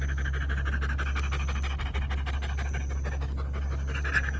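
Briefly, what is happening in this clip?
A dog panting rapidly and steadily over a constant low rumble, with a few sharp clicks.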